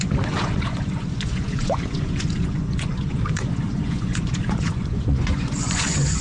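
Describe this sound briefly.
A fishing boat at sea: a steady low engine rumble with water splashing and scattered light clicks.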